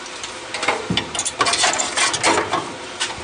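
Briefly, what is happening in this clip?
Knocks, clinks and scraping of tools on the sheet metal of a vehicle's rusted lower A pillar.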